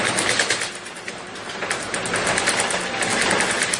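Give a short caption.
Scania K280UB bus's 9.3-litre five-cylinder diesel running while the bus is driven, heard from inside the cabin, its note rising and falling.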